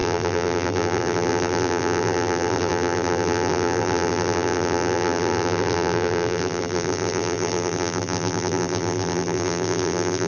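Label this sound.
gyrocopter engine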